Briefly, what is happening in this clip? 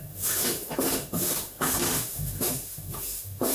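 Metal ladle scraping and knocking against a metal kadai in irregular strokes, stirring gram flour roasting in ghee.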